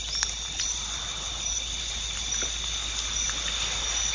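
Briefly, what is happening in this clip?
Night ambience of a mangrove swamp: a steady, high-pitched insect chorus.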